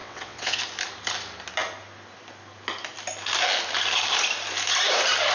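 Hand-cranked juicer crushing raw bitter gourd. It starts with a few sharp clicks as the pieces go into the plastic hopper, and from about two and a half seconds in there is dense, louder crunching and crackling as the tough vegetable is ground.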